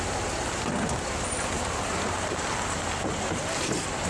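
Steady outdoor street noise, a rushing hiss and low rumble, with a few short knocks: one at the start, one about a second in, and two in the last second.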